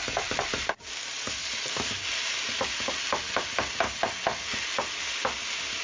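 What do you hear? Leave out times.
Ground meat frying in a pan, sizzling steadily with frequent sharp pops.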